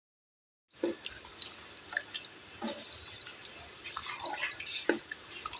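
Wooden spatula stirring chicken livers in thick masala in a metal karahi, with wet squelching, a light sizzle from the frying, and three sharp knocks of the spatula against the pan. The sound starts about a second in.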